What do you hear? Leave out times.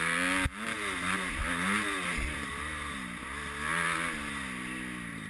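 Dirt bike engine revving up and easing off over and over as it is ridden around a motocross track, heard from the rider's helmet camera.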